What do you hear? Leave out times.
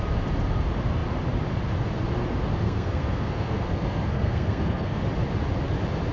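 Ocean surf breaking and washing in around the pier's concrete pilings: a steady rush of waves.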